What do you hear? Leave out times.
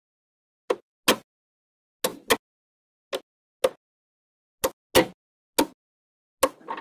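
Small magnetic balls clicking as they snap onto a magnet-ball structure.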